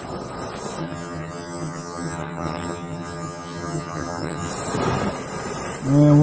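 Oxy-propane cutting torch flame hissing steadily against the edge of a steel plate while it preheats the metal before the cut.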